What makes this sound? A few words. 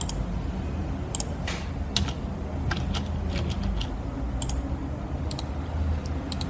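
computer mouse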